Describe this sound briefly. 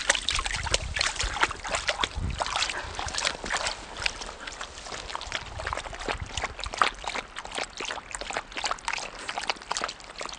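A dog wading through a shallow, trickling bog stream: irregular splashing, sloshing steps in the water.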